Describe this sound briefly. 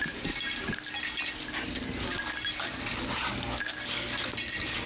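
Two dogs play-wrestling, making animal vocal noises and scuffling, with a metal collar tag clinking now and then.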